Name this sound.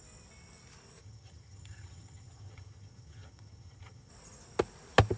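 beehive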